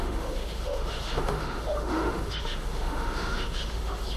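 Birds chirping in many short, high calls, with softer lower calls in between.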